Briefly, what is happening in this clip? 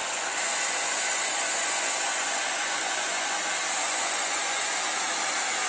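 Electric hair dryer running, a steady rush of air over a motor hum.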